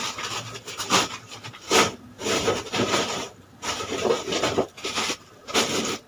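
Irregular rustling and scraping of things being handled close to the microphone, in uneven bursts with short pauses between them.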